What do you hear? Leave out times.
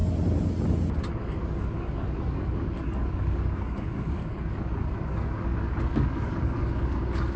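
Fishing boat's engine running with a steady low drone.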